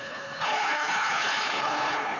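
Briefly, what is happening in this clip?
A level-crossing warning bell chimes in a repeating pattern.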